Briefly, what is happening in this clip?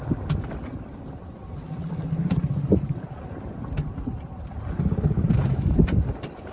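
Wind buffeting the microphone aboard a fishing boat at sea, a low rumble that swells and fades in uneven gusts, with scattered sharp clicks and knocks.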